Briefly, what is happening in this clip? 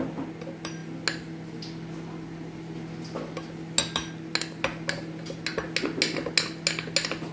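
Metal spoon clinking against a glass jar: a few separate taps as cornflour is spooned in.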